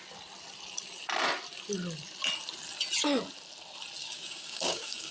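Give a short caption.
Stew simmering faintly under an aluminium pot lid.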